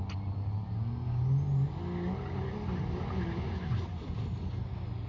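Diesel pulling vehicle's engine revving hard under load, its pitch climbing in steps and then dropping about four seconds in, with a high whistle rising and falling over it.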